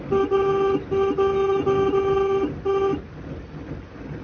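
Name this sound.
car horn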